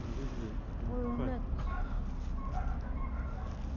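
Black plastic bag rustling as hands move plastic-wrapped items inside it, with faint voices and a steady low rumble behind.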